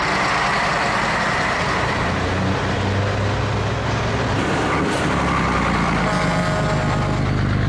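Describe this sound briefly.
Heavy diesel engines of classic Scania trucks running as the trucks drive past one after another.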